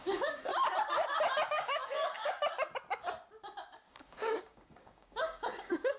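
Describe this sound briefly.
People laughing.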